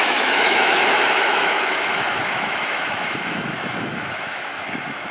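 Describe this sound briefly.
A passenger train hauled by a ČD class 380 (Škoda 109E) electric locomotive runs through a station. The sound of the train on the rails builds as it approaches, stays loud as the coaches pass.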